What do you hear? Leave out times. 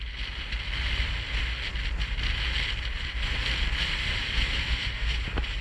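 Wind buffeting a GoPro's microphone.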